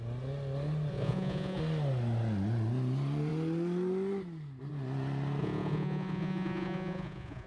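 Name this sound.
car engine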